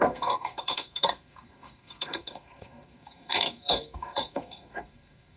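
A small metal spreading knife clinking and scraping against a glass jar as guacamole is scooped out, with several light knocks in irregular clusters, a few with a brief high ring.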